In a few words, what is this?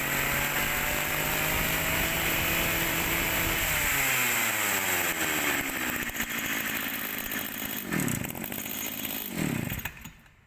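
brush cutter engine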